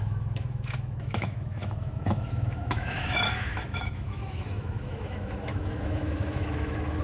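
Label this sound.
metal clinks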